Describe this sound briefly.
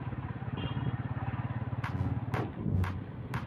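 Motorcycle engine running at a steady cruise, heard from the bike being ridden.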